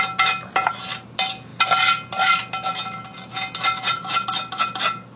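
A metal utensil scraping and clinking against a heavy black skillet: a run of quick, irregular scrapes and taps as gravy is scraped out of the pan.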